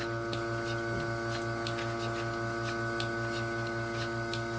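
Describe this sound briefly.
Surge bucket milker running: the vacuum pump hums steadily while the pulsator on the bucket lid clicks in a regular rhythm as the teat cups milk the cow.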